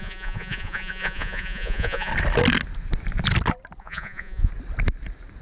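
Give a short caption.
Seawater sloshing and splashing around a handheld waterproof action camera at the surface and underwater, with gurgling and crackling clicks. The sound changes abruptly a few times.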